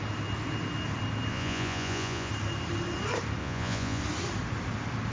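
High whine of an FPV miniquad's brushless motors heard over steady outdoor noise, wavering in pitch. About three seconds in, the whine drops sharply in pitch and cuts out with a click as the throttle is chopped.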